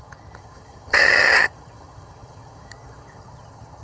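A single loud, harsh crow caw lasting about half a second, about a second in.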